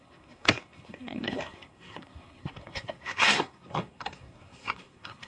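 Cardboard booster-box packaging being handled and opened: a sharp click, light rustling and small clicks, and a brief rasping scrape about three seconds in as the brown inner box slides out of the printed outer box.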